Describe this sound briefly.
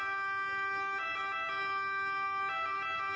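Sirens of several ambulances and rescue cars sounding together.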